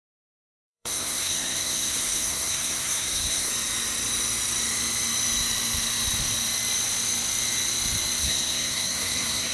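Electric motor and rotor blades of a small indoor remote-controlled toy helicopter in flight: a steady high-pitched whine that starts about a second in. Near the end a sharp knock as the helicopter comes down on the sofa, and the whine drops away.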